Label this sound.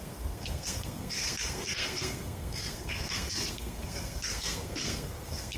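handling noise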